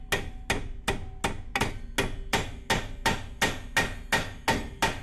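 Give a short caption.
Hammer driving the steel kingpin cotter into an MG TC front axle.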